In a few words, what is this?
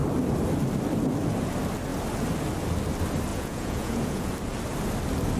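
thunderstorm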